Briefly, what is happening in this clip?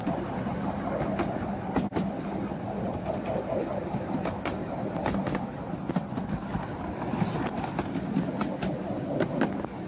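Riding a 12-inch-gauge miniature railway train: a steady rumble of the wagons' wheels on the rails, with irregular clicks and clacks over the rail joints.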